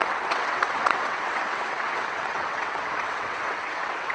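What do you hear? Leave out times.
Audience applauding.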